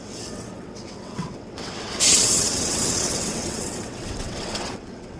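Dry kaima rice grains pouring from a plastic measuring cup into a pot of rice, a hissing rush that is loudest about two seconds in, with quieter scooping of the cup through the rice around it.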